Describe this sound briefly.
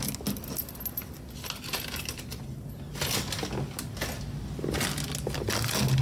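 Light clicking and jingling of a metal-and-bead costume bracelet and its number tag being handled, picked up and set down on a tabletop, with a little rustling.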